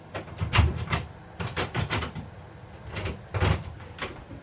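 Knocking on a hard surface, in three quick groups of a few knocks each.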